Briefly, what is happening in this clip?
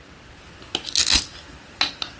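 Plastic toy knife slicing apart velcro-joined plastic play fruit and vegetables: irregular clicks and taps of plastic, with short rips as the hook-and-loop halves pull apart.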